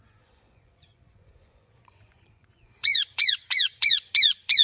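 Indian ringneck parakeet giving a rapid run of seven loud, harsh calls, each falling in pitch, about three a second, starting about two and a half seconds in.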